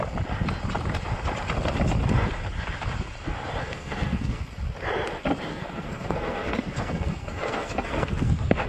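Mountain bike descending a steep, rocky dirt trail: knobby tyres crunching over dirt, leaves, roots and stones, and the bike rattling with each small impact, with a few louder rushes and wind noise on the microphone.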